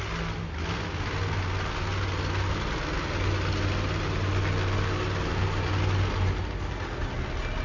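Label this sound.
monster truck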